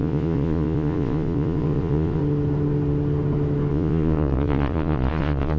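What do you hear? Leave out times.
Wooldridge Alaskan boat's motor running at a steady speed with wind on the microphone.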